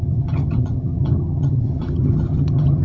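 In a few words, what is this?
bus engine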